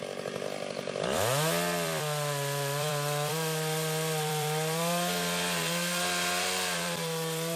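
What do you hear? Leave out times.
Two-stroke gas chainsaw sawing into a tree.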